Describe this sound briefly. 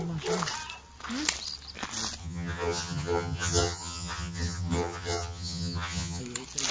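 A dog barking now and then over indistinct voices, with scattered crunching steps on gravel.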